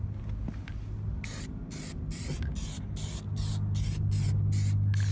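Aerosol spray paint can sprayed in about a dozen short, even bursts of hiss, two or three a second, starting about one and a half seconds in, laying a first coat of dark paint on a fog light lens.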